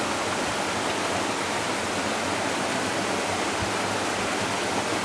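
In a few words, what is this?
waterfall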